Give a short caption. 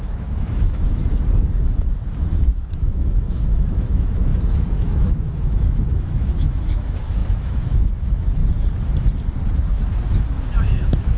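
Wind buffeting the microphone: a loud low rumble that swells and eases without a break.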